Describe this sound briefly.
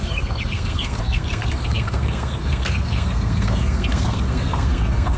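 Birds chirping in a dense, continuous chorus of short, high, falling chirps, over a steady low rumble.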